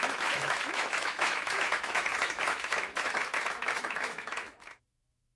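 Studio audience applauding, many hands clapping together; the applause fades and cuts off near the end.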